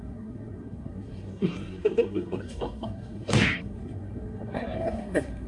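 Short rustles and light taps, then one sharp thud a little past halfway, from a cat moving about against a clear plastic sheet, over a steady low hum.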